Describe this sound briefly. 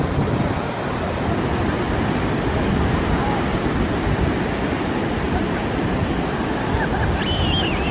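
Ocean surf breaking and washing up the beach in a steady rush.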